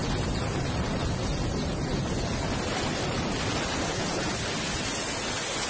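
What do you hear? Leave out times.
Loud, steady rushing noise of wind buffeting the microphone while filming from the air, with no voices.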